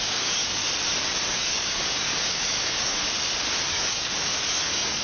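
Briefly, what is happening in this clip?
A power grinder runs steadily with the steel blade of a chipped bill hook pressed to it, grinding the edge: a loud, even rushing noise with a high, wavering motor whine.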